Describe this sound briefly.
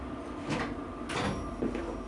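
Hand tools being handled, a toolbox shut and a tool fitted to a bearing puller on a differential carrier: a few separate knocks and metallic clinks.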